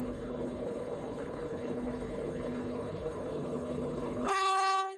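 British Rail Class 91 electric locomotive running slowly into the platform with a steady electric hum. About four and a half seconds in it sounds one short, loud horn blast, which cuts off sharply.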